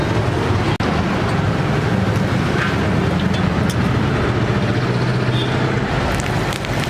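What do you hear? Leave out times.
Steady low rumble with a hiss over it, the background noise of a roadside street stall.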